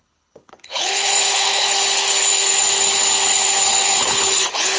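Power drill spinning up and running at a steady high speed for nearly four seconds, drilling into a corrugated metal wall panel to secure it for riveting. It stops, then runs again briefly near the end.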